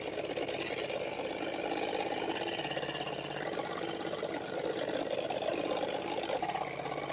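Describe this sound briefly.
Homemade drill-powered table scroll saw running steadily, its fine blade moving up and down as it cuts through a thin wooden board.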